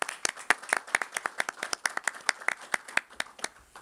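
A small audience clapping briefly. The separate, distinct claps come several a second and stop near the end.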